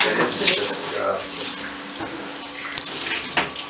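Water running from a handheld shower into a bathtub in a steady spray, with a couple of light knocks about three seconds in.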